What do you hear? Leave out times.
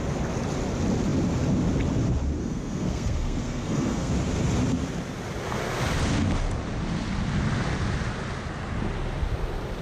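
Breaking surf and whitewater rushing around a kayak paddled through the surf zone, heard close up with wind buffeting the microphone.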